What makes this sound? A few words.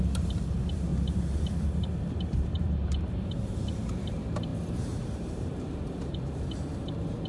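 turn signal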